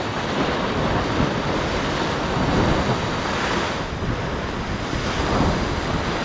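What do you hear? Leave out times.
Rough sea washing and breaking against a rocky shore ledge, rising and falling in surges, with wind buffeting the microphone.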